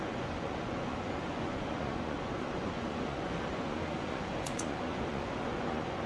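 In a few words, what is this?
ambient noise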